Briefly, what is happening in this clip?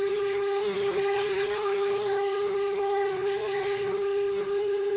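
Spindle motor of a three-spindle CNC wood router running with a steady high-pitched whine as its bit carves letters into a wood board, with a hiss under the whine.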